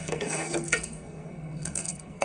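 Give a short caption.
A metal ladle stirs small rock-sugar crystals and water in a metal pan, scraping and clinking against the pan.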